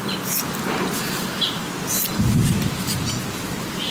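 Scissors snipping through a dog's long fur, a couple of faint cuts, with a louder low thump about two and a half seconds in.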